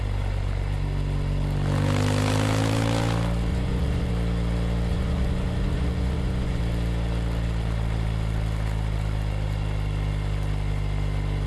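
BMW R 1200 GS boxer-twin engine and exhaust on the move. About one and a half seconds in, the rider opens the throttle: the pitch rises and a louder, noisier rush lasts about a second and a half. The engine then settles to a steady pull.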